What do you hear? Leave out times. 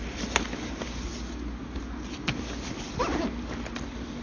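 Handling noise from packing and moving about with a backpack: scattered light clicks, rattles and rustles.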